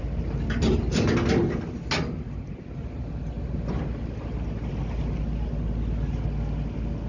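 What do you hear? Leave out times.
Small river ferry's engine running with a steady low drone while under way.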